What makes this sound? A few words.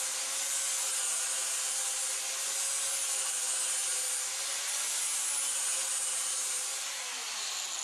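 grinder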